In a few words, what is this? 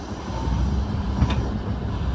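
excavator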